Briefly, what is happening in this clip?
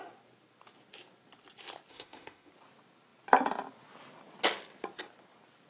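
Chef's knife cutting through a red bell pepper and knocking on a wooden cutting board, as pepper pieces are set down on the board.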